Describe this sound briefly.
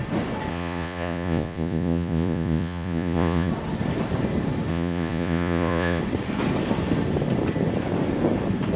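Passenger train coaches running slowly over a wooden trestle viaduct: a continuous low rumble of wheels on rails with scattered clicks, and a faint high wheel squeal.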